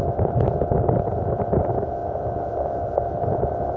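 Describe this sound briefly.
Yamaha 40 hp two-stroke outboard motor running steadily, driving the boat along, with a few brief knocks.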